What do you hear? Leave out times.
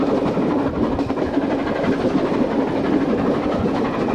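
Steam-hauled train running, heard from an open carriage window: loud, steady running noise of the train on the track, with the steam locomotive working at the head of the train.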